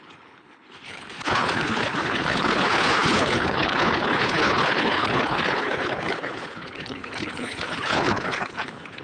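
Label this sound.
boat wind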